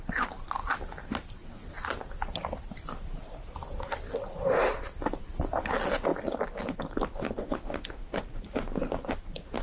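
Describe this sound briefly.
Close-miked wet chewing of a fresh strawberry coated in Nutella chocolate whipped cream, with many sharp, irregular mouth clicks and smacks.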